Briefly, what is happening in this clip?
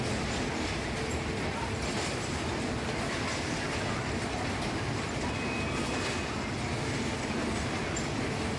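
Whip ride running: its small wheeled cars roll around the platform, a steady rolling rumble with many small clicks and rattles that does not let up.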